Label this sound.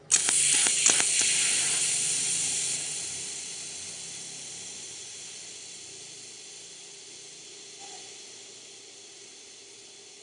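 welding arc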